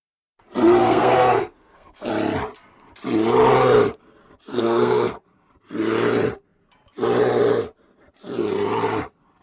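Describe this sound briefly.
Grizzly bear roaring over and over.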